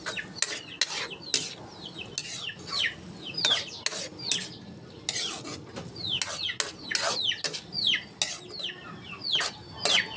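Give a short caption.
Cooked mung beans poured into a hot wok of sautéed tomato, garlic and onion, sizzling.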